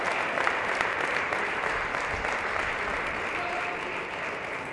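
Spectators applauding a won point, a dense patter of clapping that dies away over the last second or so.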